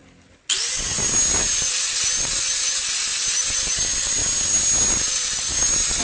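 Electric angle grinder fitted with a sanding disc starts abruptly under a second in and runs with a steady high whine, carving and sanding a wooden knife handle.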